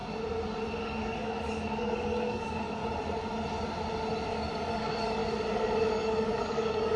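Inside a Siemens Inspiro metro car running through a tunnel: a steady rumble of the train with several steady tones of motor hum and whine over it, growing slightly louder near the end.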